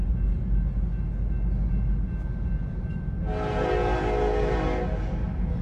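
Diesel locomotive air horn sounding one blast of about two seconds, a chord of several tones, about three and a half seconds in. Underneath it runs a steady low rumble.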